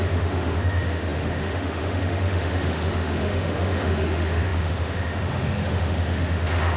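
Steady low hum over a constant background hiss, with a faint thin high tone held through most of it. A brief soft rustle comes near the end.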